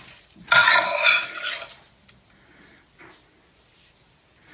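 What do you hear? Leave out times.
Metal serving spoon and spatula clinking and scraping against ceramic bowls and a stainless steel skillet while food is dished out.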